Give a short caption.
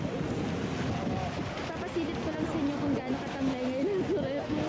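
Wind blowing on the microphone, a loud, steady rushing noise throughout.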